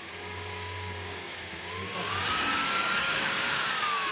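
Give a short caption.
Handheld electric drill boring into a steel bar clamped in a vise: the motor whine sags in pitch as the bit takes load.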